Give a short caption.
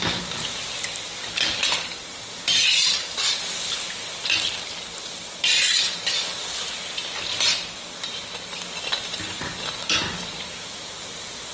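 Keerai bondas (spinach and gram-flour fritters) deep-frying in hot oil with a steady sizzle.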